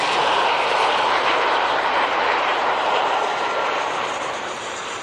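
Lockheed C-130 Hercules's four turboprop engines and propellers, loud and steady as the transport passes low along the runway, then fading gradually over the last couple of seconds as it climbs away.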